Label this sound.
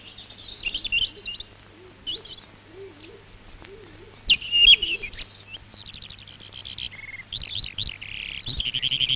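songbird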